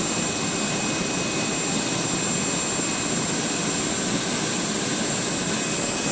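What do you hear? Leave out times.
A Boeing 747-400's Pratt & Whitney PW901A auxiliary power unit, a gas turbine, running steadily with its bay doors open: a loud, even rush of turbine noise with a steady high whine over it.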